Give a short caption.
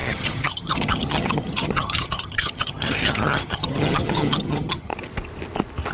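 Close-miked gum chewing and mouth sounds: a continuous, irregular run of wet clicks and smacks right at the microphone.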